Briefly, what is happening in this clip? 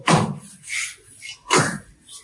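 Steel hand trowel scraping and slapping wet white mortar on a concrete stair step, a quick irregular series of short strokes.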